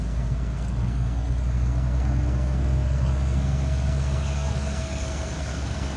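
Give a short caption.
Vehicle engine and road noise heard from inside the cabin while driving, a steady low hum that swells and eases several times with speed.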